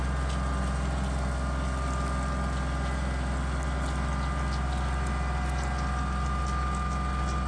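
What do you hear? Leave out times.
Kubota compact tractor running steadily under load while its rear rotary cutter (bush hog) mows brush, a constant engine drone with a steady whine over it. Faint clicks come now and then.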